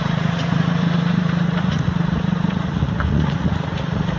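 Engine of an engine-swapped lawn tractor running at a steady idle speed while the tractor drives slowly; no throttle is hooked up yet. A few low knocks come about three seconds in.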